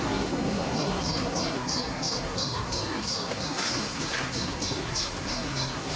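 A small bird calling: a quick, regular series of high downward-sliding chirps, about three a second, that stops about six seconds in, with a couple of faint clicks along the way.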